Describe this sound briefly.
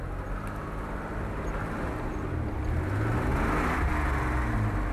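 UAZ-469 engine revving under load as it pushes through deep snow.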